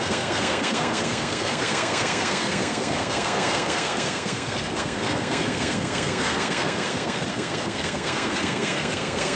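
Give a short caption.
Twin-section 2TE10U diesel locomotive's 10D100 two-stroke opposed-piston engines running as it hauls a freight train past. The engines grow louder to a peak.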